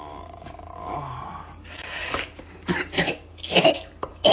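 A man coughing: a few short, sharp coughs in the second half.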